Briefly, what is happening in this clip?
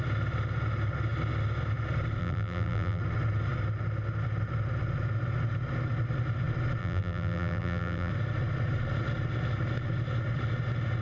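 Triumph Thunderbird Storm motorcycle's parallel-twin engine running steadily while riding at an even cruising speed.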